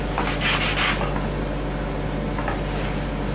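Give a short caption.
Plastic dough scraper scraping and knocking on a wooden board as it cuts through bread dough, in short scrapes with sharp ticks, over a faint steady hum.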